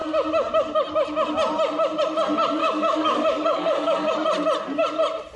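Siamang calling: a fast, steady series of short yelping notes that rise and fall, about six a second, breaking off about five seconds in.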